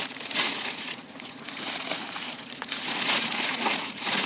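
Clear plastic flower sleeves crinkling and rustling as sleeved hydrangea bunches are handled and pressed into a cardboard box, in uneven bursts with a short lull about a second in.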